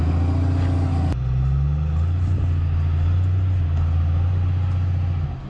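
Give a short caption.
Diesel engine of a grapple skidder running under load while it works logs, its pitch dipping and rising a few times as the throttle is worked.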